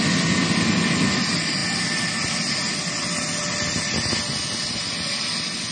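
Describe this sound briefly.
Sawmill band saws running and cutting timber logs.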